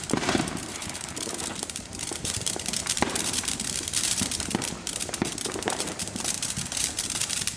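A ground fountain firework spraying sparks: a steady crackling hiss, dense with small pops and broken by an occasional louder bang from other fireworks going off.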